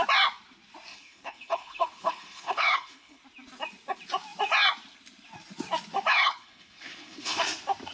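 Chickens clucking, a string of short separate calls with quick rises and falls in pitch, scattered every second or so.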